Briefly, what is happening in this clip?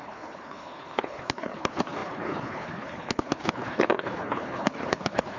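Aerial firework shells bursting in quick succession, with dense sharp cracking and popping over a steady rumble of bursts.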